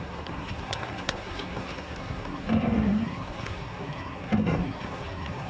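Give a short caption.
Ford Super Duty pickup's engine running as the truck backs slowly up to the trailer hitch.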